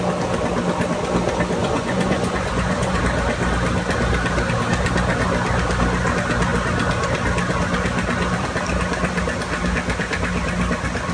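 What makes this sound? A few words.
pool pump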